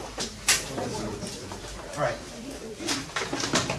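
Classroom room sound: low voices and shuffling, with one sharp click just under a second in and a few lighter knocks near the end.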